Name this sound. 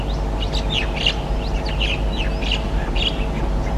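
birds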